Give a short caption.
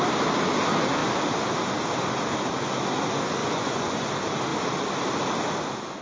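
Waterfall and white-water stream rushing.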